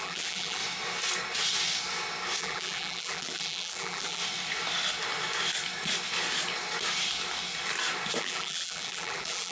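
Nitrile-gloved hands rubbing wet epoxy resin into a cardboard rocket body tube: faint scuffing and rustling with many small scattered clicks and taps as the hands slide and turn the tube.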